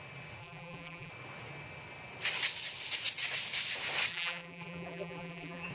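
A loud hiss, fluttering slightly, lasting about two seconds and starting about two seconds in, over a low background hum.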